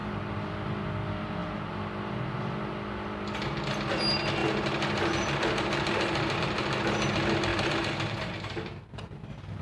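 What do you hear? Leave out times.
Black straight-stitch sewing machine running, its needle stitching steadily through fabric.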